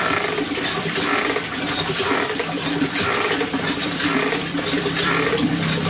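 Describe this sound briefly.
Cast-iron hand water pump being worked by its lever, clanking and creaking in a steady rhythm with each stroke, while water gushes from the spout and splashes into a plastic bucket.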